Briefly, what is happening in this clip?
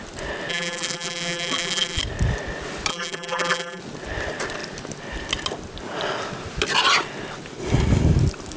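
Tableware clinking: a metal serving spoon knocking in a large steel pan, and china plates and coffee cups set down and touching. The sounds are scattered short clinks and knocks.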